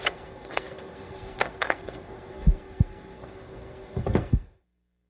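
Scattered clicks and light knocks from objects being handled on a news desk, over a steady electrical hum, with two low thumps about two and a half seconds in. A cluster of clicks comes just after five seconds, then the sound cuts off abruptly to dead silence.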